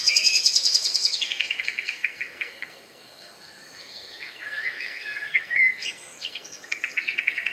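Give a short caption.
Dusk chorus of several songbirds singing overlapping, varied warbling phrases.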